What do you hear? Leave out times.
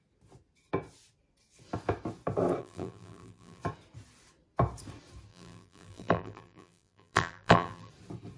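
Lahmacun dough being rolled out with a rolling pin on a wooden board.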